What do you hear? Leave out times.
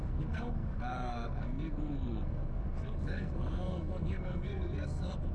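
Mercedes-Benz Atego 3030 truck's six-cylinder diesel engine and tyres droning steadily at highway cruising speed, with indistinct voices heard over it.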